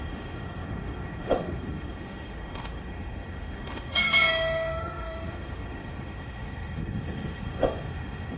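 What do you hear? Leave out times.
Sumitomo hydraulic excavator's diesel engine running steadily as it digs and loads soil into a dump truck.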